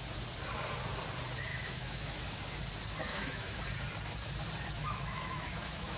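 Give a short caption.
Insects droning steadily at a high pitch.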